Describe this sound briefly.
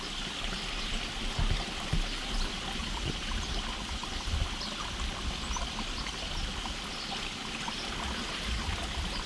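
Steady trickle of a flowing stream.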